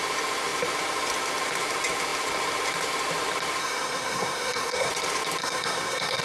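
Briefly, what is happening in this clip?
Irregular light clicks and taps of wooden chair parts, the spindles and bow of a hardwood Windsor chair, knocking and shifting as they are handled and wiped down with a rag after glue-up, coming in two busy runs over a steady faint hum.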